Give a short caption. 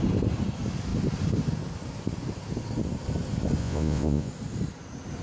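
Wind buffeting the microphone: a loud, uneven, gusty low rumble that rises and falls irregularly.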